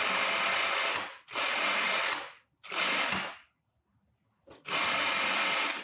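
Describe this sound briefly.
Industrial single-needle sewing machine stitching a seam in short runs.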